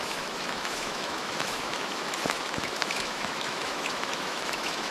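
Steady rain falling on a stream's surface, with many small separate drop ticks scattered through it.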